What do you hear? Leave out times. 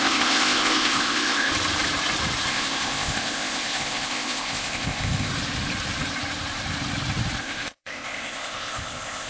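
Paddle wheel aerator churning and splashing pond water, with the steady hum of its 48-volt solar-powered electric drive.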